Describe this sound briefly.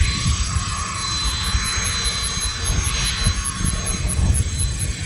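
Learjet 31A's twin Honeywell TFE731-2C turbofans at taxi power as the jet rolls by.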